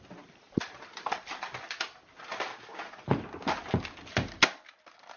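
An irregular run of sharp knocks, clicks and rustles, busiest in the second half, with a short pause and two last knocks near the end.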